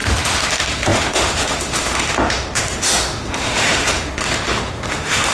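Plastic packaging crinkling and rustling as it is handled, with scattered small clicks and taps at irregular intervals.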